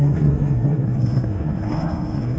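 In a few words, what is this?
engine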